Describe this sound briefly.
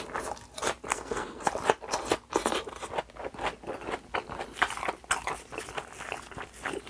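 Close-miked eating: crisp crunching and chewing of breaded deep-fried pork cutlet with spicy cold noodles, many sharp crunches throughout.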